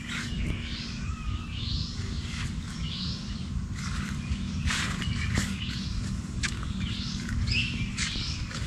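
Songbirds singing in the surrounding trees, short arching phrases repeated every second or so, over a faint low rumble.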